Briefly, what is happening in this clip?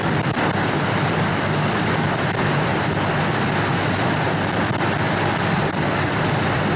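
Loud, steady static hiss with a faint low hum band, unbroken and unchanging, in place of the lecture audio: no speech comes through although the preacher is still talking.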